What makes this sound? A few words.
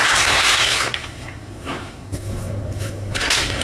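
paper crinkling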